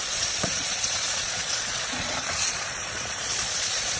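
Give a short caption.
Lamb ribs, potato slices and tomato slices sizzling on a hot slate slab over a wood fire: a continuous frying hiss with small pops. It steps abruptly louder and quieter a few times.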